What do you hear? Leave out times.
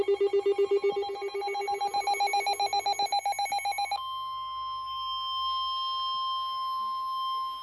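NOAA weather radios sounding a severe thunderstorm warning alert.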